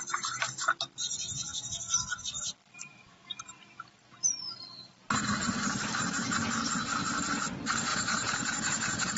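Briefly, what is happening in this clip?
Brush scrubbing rusty sheet metal, in repeated stretches broken by short pauses.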